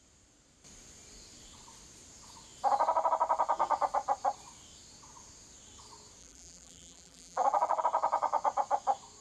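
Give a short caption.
Gray peacock-pheasant calling.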